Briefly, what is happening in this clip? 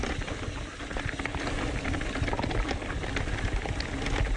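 2018 Trek Fuel EX 7 full-suspension mountain bike descending a rough rocky trail: a continuous clatter of tyres and frame rattling over rocks, with constant wind rumble on the microphone.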